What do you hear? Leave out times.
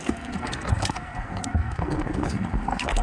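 Close handling noise: irregular clicks, taps and rustles with low thumps, as a freshly landed small fish is handled on the rocks.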